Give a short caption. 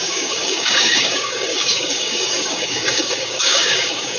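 A wire spider strainer and a metal spatula scraping and clinking against a steel wok as fried peanuts and chillies are scooped out of hot oil, over a faint, steady sizzle.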